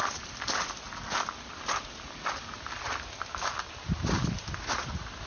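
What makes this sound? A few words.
footsteps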